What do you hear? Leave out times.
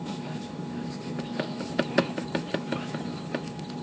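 Pencil writing on paper.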